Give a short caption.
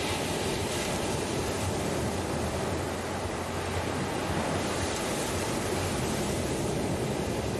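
Ocean surf.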